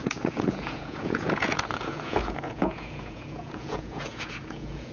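Handling noise: scattered light clicks and knocks as things are picked up and moved, with one sharper knock about three seconds in, over a steady low hum.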